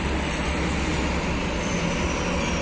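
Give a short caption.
Road traffic: diesel container trucks and motorcycles passing, a steady low rumble with no single sound standing out.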